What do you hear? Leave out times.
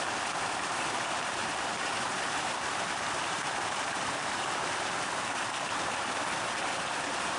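Water falling in a stream from a fountain spout into a pool, a steady splashing rush that does not change.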